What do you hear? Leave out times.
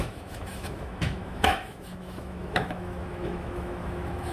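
Raw native chicken being chopped apart with a blade.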